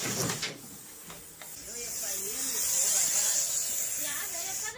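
Russell's viper hissing defensively: a long, steady hiss of about three seconds that swells and then stops, after a brief clatter of objects being shifted at the start.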